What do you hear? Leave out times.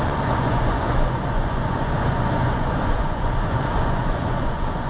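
Steady wind noise rushing over a head-mounted GoPro action camera's microphone while riding an e-bike, a constant low rumble with a thinner hiss above it.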